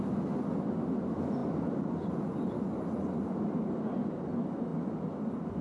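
KA Lokal Merak passenger train running along the track: a steady, even rail noise without distinct clicks or horn.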